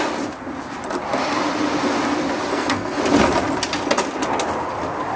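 A plastic Pendaliner truck bed liner scraping over the top of a wooden fence as it is shoved across, a long rubbing drone with a few sharp knocks.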